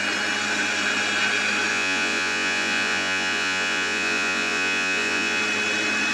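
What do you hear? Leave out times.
Electric blender running steadily, blending chopped fruit, sugar and milk into a milkshake: a constant motor hum and whine with no change in speed.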